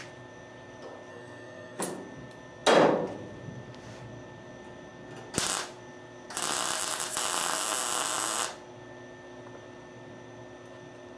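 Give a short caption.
MIG welder crackling on sheet-steel body panels in a string of bursts.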